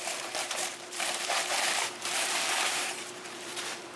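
Plastic bubble wrap crinkling and crackling as a computer power supply is pulled out of its bubble-wrap bag. The crackle is thickest in the middle and dies down near the end.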